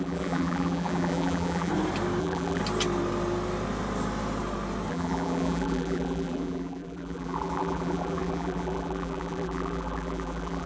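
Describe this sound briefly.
Skid steer loader engine running steadily, its pitch shifting as the machine drives and works, with rattles and clicks from the fork attachment.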